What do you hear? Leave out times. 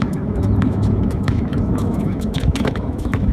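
A basketball bouncing on an outdoor hard court with players' shoes scuffing and shuffling, heard as irregular short thuds.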